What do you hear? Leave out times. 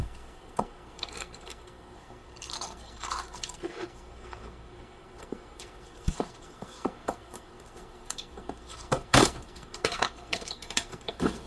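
Chunks of freezer frost being crunched and chewed: irregular crisp crunches and sharp crackles, with a few louder bites.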